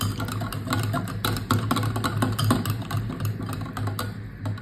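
Wire whisk beating a yogurt and mango mixture in a glass bowl: quick, irregular light clicks of the wires against the glass, stopping shortly before the end.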